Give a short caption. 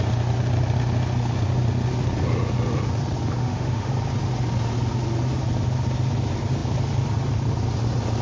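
ATV engine running steadily while riding a trail.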